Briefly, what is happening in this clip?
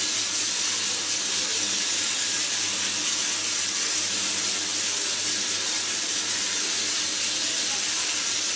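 Battery-powered Tomy Trackmaster / Plarail toy train running steadily: its small electric motor gives an even, high-pitched whirring hiss.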